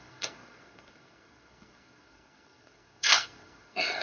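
Canon EOS DSLR shutter firing once, a short sharp clack about three seconds in, in an otherwise near-silent room, with a faint click about half a second in.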